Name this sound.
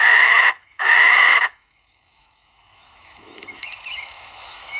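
chicken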